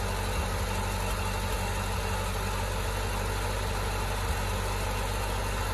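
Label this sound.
tractor engine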